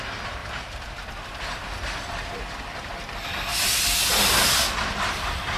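Hillcrest #1 Shay geared steam locomotive working along the line with a low rumble and soft exhaust chuffs about a second apart. A loud burst of steam hissing lasts about a second, just past the middle.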